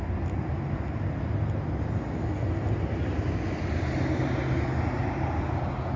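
Street traffic on a city boulevard, a steady rumble of car engines and tyres, with a vehicle passing close about halfway through.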